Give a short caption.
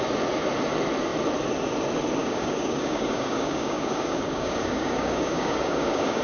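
Handheld butane gas torch burning with a steady, even flame roar that does not let up.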